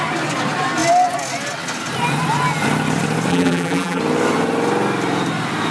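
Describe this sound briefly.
Grave Digger monster ride truck's engine running as it drives, heard from inside the cab, its pitch rising and falling several times as the throttle opens and closes.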